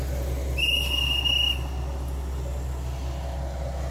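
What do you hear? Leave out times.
A vehicle's engine running steadily with a low hum.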